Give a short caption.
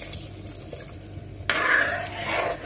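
A pot of rice, beans and jaggery syrup simmering faintly.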